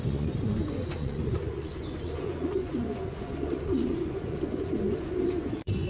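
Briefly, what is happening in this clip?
A flock of fancy pigeons, fantails among them, cooing continuously with many coos overlapping.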